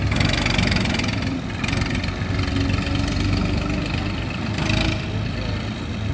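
Massey Ferguson 240 tractor's three-cylinder Perkins diesel engine idling steadily, with a few short bursts of hiss over it.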